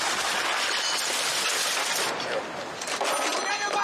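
Movie soundtrack of a crashed race car on fire: a steady, dense crackling and clattering of the burning wreck, with voices shouting near the end.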